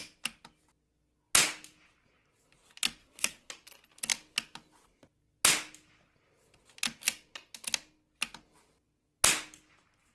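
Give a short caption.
A Savage Mark II bolt-action .22LR rifle firing single shots.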